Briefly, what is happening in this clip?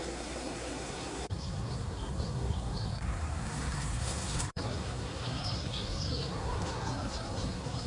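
Honeybees buzzing in flight, a steady low hum that wavers slightly, with small birds chirping repeatedly.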